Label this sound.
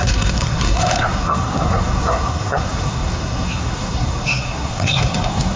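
goose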